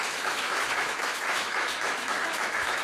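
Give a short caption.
An audience applauding: many hands clapping steadily together.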